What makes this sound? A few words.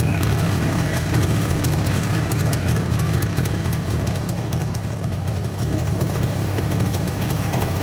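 motorcycle engine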